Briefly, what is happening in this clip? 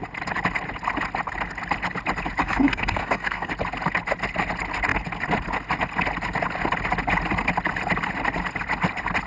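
Water rushing and slapping against a sailboat's bow, with wind buffeting the microphone, sped up fourfold so it sounds fast and choppy.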